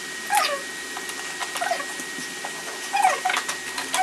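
An animal whining in three short whimpers that slide in pitch, a little under a second apart at first, then a longer gap before the last.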